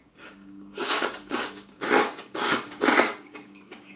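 Five short puffs of breath about half a second apart, blowing on hot hot-pot watercress held up on chopsticks to cool it.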